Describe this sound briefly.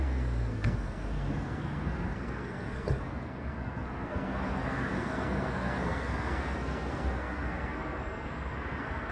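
Street traffic.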